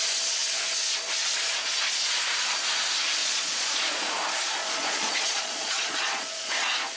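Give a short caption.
Sin Shine electric air duster blowing air into a desktop computer case: a loud rush of air over a steady motor whine.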